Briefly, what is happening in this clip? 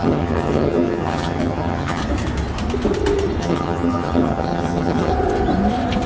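Pigeons cooing over and over, deep low coos that waver up and down in pitch, over a steady low hum.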